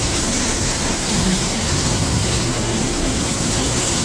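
Lamb rib rack sizzling on a hot grill grate: a steady, even hiss of fat and juices cooking.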